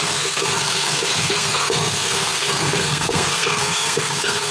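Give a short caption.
Chopped onion, garlic and chilies with tomato paste frying in oil in a large aluminium pot, sizzling steadily, while a wooden spoon stirs and scrapes against the pot with frequent small knocks.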